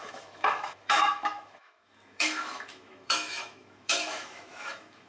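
Metal spatula stirring and scraping through rice, dal and vegetables in an aluminium kadai. It goes in a series of sharp scraping strokes, about six of them, with a brief pause about two seconds in.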